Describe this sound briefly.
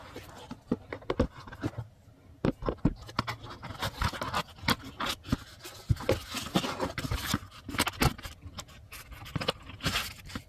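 Hands handling a Samsung Galaxy S24 Ultra and its cardboard packaging: scattered rustling, scraping and small clicks.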